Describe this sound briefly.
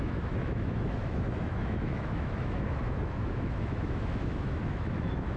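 Steady wind rushing over the microphone, mixed with road and traffic noise from a vehicle driving at speed.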